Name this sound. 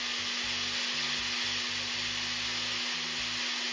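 blender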